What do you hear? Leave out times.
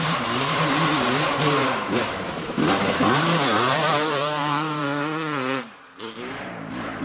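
Dirt bike engine revving hard, its pitch climbing and dropping over and over as the rider works the throttle through the gears.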